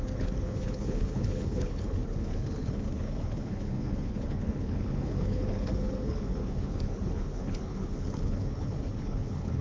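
Car driving along a rough, narrow paved road, heard from inside: a steady low rumble of tyres and engine with a faint steady hum and a few light clicks of rattle.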